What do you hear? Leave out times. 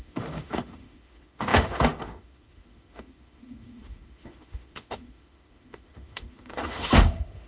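A series of irregular knocks and thumps.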